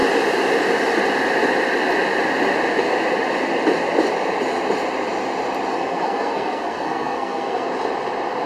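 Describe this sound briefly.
Metro-North M8 electric multiple-unit train moving along the platform, a steady rush of wheels and running gear.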